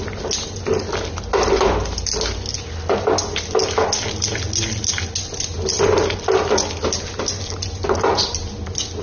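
Silicone spatula stirring and scraping thick, nearly cooked apple halwa around a nonstick pan, in irregular soft scrapes several times a second.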